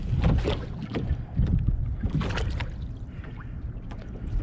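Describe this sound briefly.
Water splashing and the plastic hull of a Pelican Catch PWR 100 kayak knocking and rocking as a swimmer hauls himself back aboard, over wind rumbling on the microphone.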